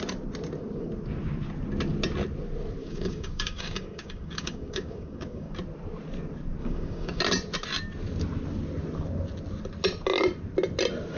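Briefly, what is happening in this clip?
Scattered metallic clinks and knocks of tools and metal parts being handled.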